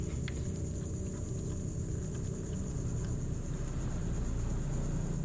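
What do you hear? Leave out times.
A kitten chewing fried fish close to the microphone, with a few short sharp clicks over a steady low hum.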